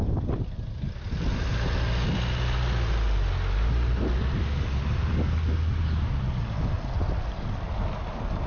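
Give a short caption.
Gusting wind buffeting the microphone of a moving Segway rider.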